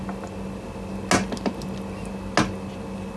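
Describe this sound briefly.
Serving ladle knocking and scraping against the rice cooker's inner pot and the plate while stewed vegetables and ground lamb are dished up: scattered sharp clicks.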